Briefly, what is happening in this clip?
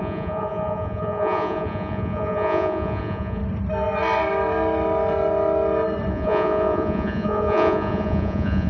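Amtrak passenger train passing a grade crossing.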